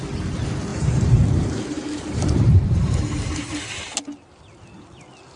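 Low, gusty wind and road rumble from a camera moving alongside, with a faint steady hum under it. It cuts off abruptly about three and a half seconds in. What follows is much quieter outdoor air with a faint hum and a few short bird chirps.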